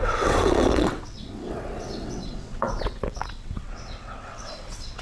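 A loud slurp of tea sipped from a small tasting cup, lasting about a second. Then small birds chirp faintly and repeatedly, with a few light clicks about three seconds in.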